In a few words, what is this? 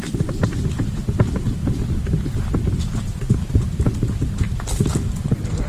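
footsteps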